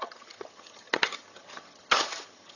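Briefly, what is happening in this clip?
Stiff clear plastic packaging crackling and snapping as the shell around a mouse is pried apart and the mouse is lifted out: a run of irregular crinkles and clicks.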